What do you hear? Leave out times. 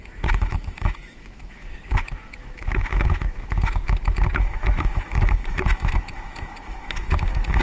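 Mountain bike riding over a dry, rough dirt trail: tyres crunching on dirt and gravel, with frequent clicks, knocks and rattles from the bike over bumps and a low wind rumble on the microphone.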